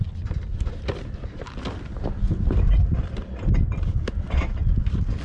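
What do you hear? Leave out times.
Plastic storage tubs being lifted and shifted.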